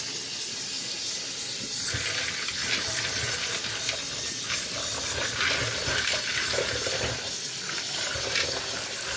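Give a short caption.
Kitchen tap running into a bowl of split fava beans in a steel sink while a hand swishes and rubs them clean in the water.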